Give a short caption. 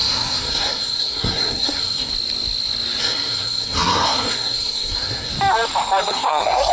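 Steady, high-pitched trilling of insects in a late-summer field.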